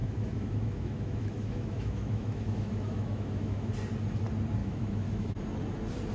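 Steady low hum and rumble of supermarket chest freezers running, with a few faint soft knocks.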